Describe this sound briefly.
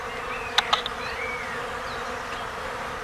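Steady hum of many bees buzzing as they forage in a flowering bay laurel tree.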